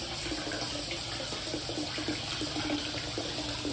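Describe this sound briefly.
Hot-spring water pouring steadily from a bamboo spout into a stone bathtub, splashing onto the water's surface.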